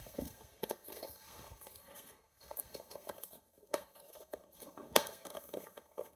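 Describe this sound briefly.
Cardboard retail box being picked up, turned over and set on a wooden desk: soft rustling and scraping of card, with a few sharp knocks.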